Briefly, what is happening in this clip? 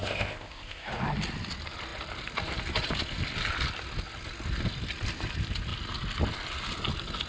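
Mountain bike ridden over a dry, stony dirt singletrack: tyres crunching on loose dirt and rocks, with the bike's parts rattling and clattering over the bumps.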